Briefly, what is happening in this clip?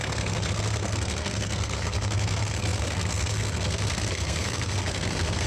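Two nitro-burning Funny Cars' supercharged V8 engines idling steadily while the cars back up and stage after their burnouts.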